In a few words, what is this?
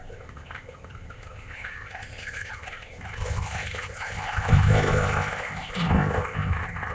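tractor engine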